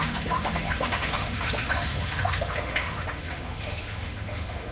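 Water running and splashing, busiest in the first three seconds and easing off after, over a steady low hum.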